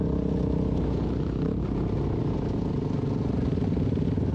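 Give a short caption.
ATV engine running steadily at cruising speed.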